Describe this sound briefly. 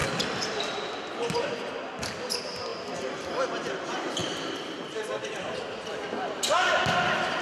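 Futsal ball being kicked and bouncing on the hard indoor court, sharp thuds that echo around the hall, with players shouting to each other throughout.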